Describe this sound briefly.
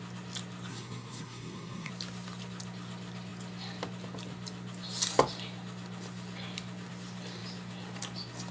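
Chewing and mouth sounds of someone eating by hand, with scattered short sharp crunches or clicks.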